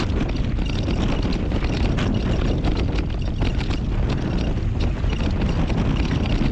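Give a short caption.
Wind rushing over the microphone of a camera riding on a mountain bike at speed down a dirt singletrack, with many small clicks and rattles from the tyres and bike over stones and roots.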